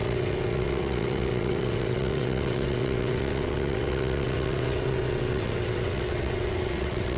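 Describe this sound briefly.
Chevy SS's 6.2-litre V8 running on a chassis dyno.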